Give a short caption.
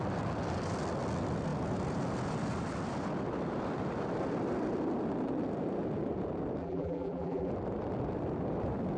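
Strong headwind blasting over the bow of a high-speed catamaran ferry at about 24 knots and buffeting the microphone, mixed with the ferry's engine noise and the wash of waves: a loud, steady rush with a low rumble beneath.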